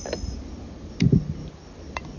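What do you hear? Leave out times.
Outdoor ambience: a steady faint hiss with small birds chirping now and then.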